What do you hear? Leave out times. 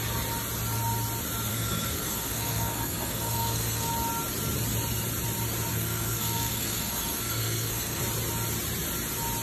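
Steady hissing and humming shop noise of a metal-fabrication floor.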